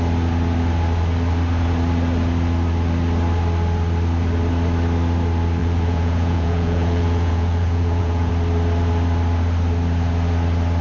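Single-engine light airplane's engine and propeller droning steadily in cruise, heard inside the cabin as a loud, even low hum with a steady set of overtones.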